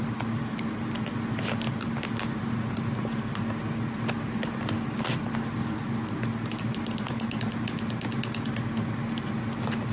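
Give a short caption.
Scattered metal clicks and taps as small steel lathe parts, a screw and a threaded spindle, are handled and fitted into a cast-iron housing.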